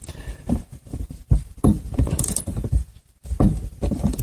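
Irregular metallic clicks and clinks of wrenches working the nut on a parking-brake cable adjuster as it is tightened, with a brief pause just after the middle.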